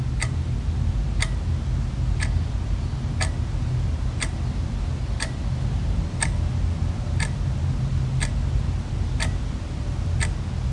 Sound effects > Objects / House appliances
Sound of a vintage, mid-century modern Elgin starburst wall clock ticking.